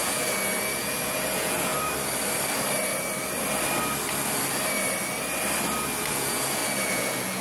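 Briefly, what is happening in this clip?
Dyson upright vacuum cleaner running steadily while pushed back and forth over thick carpet. Its motor whine wavers slightly in pitch over an airy rush, and there are a few sharp ticks.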